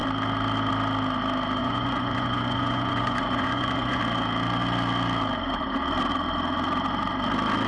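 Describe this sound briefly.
ATV engine running at low trail speed, its note shifting with the throttle.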